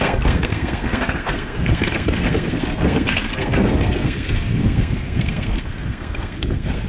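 Scott Spark 950 full-suspension mountain bike riding fast down a dirt and leaf-covered singletrack: knobby tyres rolling over the trail, with many quick clicks and rattles from the bike over bumps. Wind buffets the microphone throughout.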